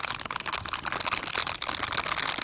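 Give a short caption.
Silicone scrubber gloves with bristle pads rubbed and brushed right at a microphone, a dense, continuous crackling rustle made of many fine clicks.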